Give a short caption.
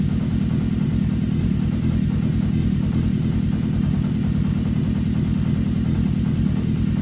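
A steady, unchanging low rumble.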